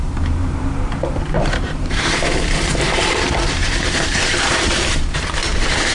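Bubble wrap crinkling and rustling as it is handled, starting about one and a half seconds in after a couple of faint knocks.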